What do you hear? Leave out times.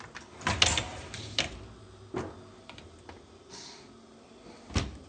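Miele dishwasher's wire racks being slid back in, with several metallic knocks and rattles.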